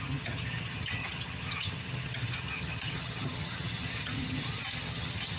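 Spring rolls shallow-frying in oil in a nonstick pan: a steady sizzle full of crackles and pops, with sharper clicks now and then as tongs turn the rolls. A steady low hum runs underneath.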